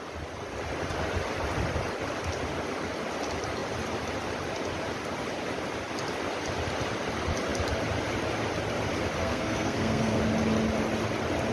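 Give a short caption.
Heavy tropical rain pouring steadily onto a tiled rooftop terrace, a dense, even hiss that slowly grows louder.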